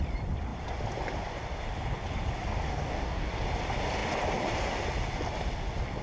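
Ocean surf breaking and washing up a sandy beach, with wind buffeting the microphone in a low rumble. A wave swells louder about four seconds in.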